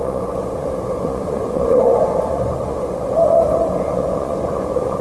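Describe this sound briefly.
Muffled underwater sound of a swimming pool picked up by a submerged camera.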